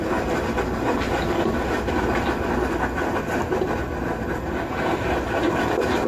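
Badger-hair shaving brush stirring Williams mug soap lather in a small plastic bowl: a faint, steady wet swishing with fine crackling as the lather is still being worked up.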